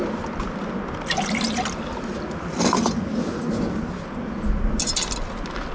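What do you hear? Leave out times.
Water dripping and trickling into a metal camp cooking pot, with short metallic clinks as the pot is handled and set onto a small canister gas stove.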